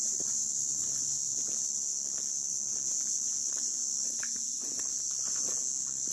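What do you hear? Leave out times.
A steady, high-pitched drone of cicadas in the scrub, with soft footsteps crunching on sand.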